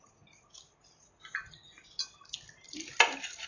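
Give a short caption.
Wooden chopsticks clicking and scraping against steel bowls while pani puri are picked up and eaten, with wet eating noises in between.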